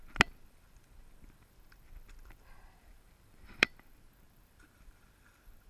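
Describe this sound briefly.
Fishing tackle being handled close by.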